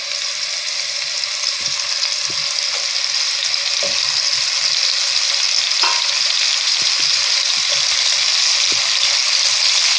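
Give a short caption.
Salted dried shark fish pieces sizzling as they fry in hot oil in a wok.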